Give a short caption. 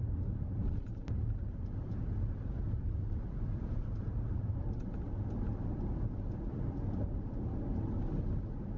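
Steady low rumble of a car driving along a road, its engine and tyre noise heard from inside the cabin.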